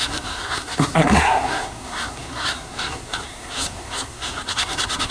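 Foam applicator pad rubbing Crispi waterproofing cream into a leather Hanwag hiking boot, a run of short scratchy strokes, with a louder thump about a second in.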